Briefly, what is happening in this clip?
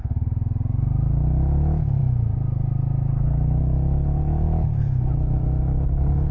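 Royal Enfield GT 650 parallel-twin engine running as the motorcycle is ridden.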